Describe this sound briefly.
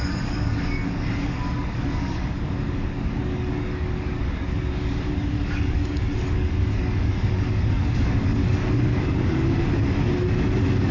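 Yellow JR West 115-series electric train pulling away from the platform. Its traction motors whine upward in pitch as it gathers speed over a steady rumble of wheels on the rails.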